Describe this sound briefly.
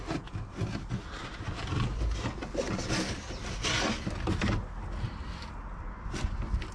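Hands pulling back and working the Audi A6's plastic wheel-arch liner behind the front bumper.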